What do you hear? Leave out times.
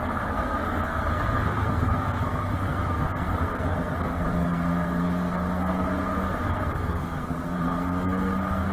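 Motorcycle engine running under way, rising in pitch several times as it accelerates, over a steady rushing noise.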